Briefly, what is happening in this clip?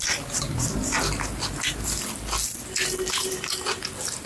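Close-miked chewing of a mouthful of rice and fish curry.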